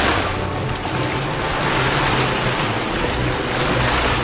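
Sailing yacht's engine running hard under motor, a steady low hum, under the rush of wind and choppy water past the hull. A louder hiss of wind and water at the start eases about half a second in.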